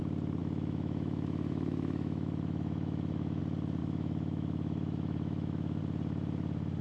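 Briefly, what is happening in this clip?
An engine running at a steady speed: a constant, loud, low drone with no change in pitch.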